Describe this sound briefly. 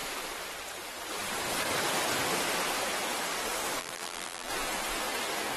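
Ocean surf.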